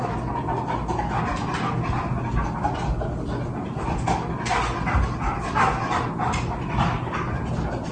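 A dog panting faintly in quick, even breaths.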